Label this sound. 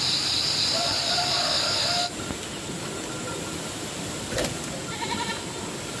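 animal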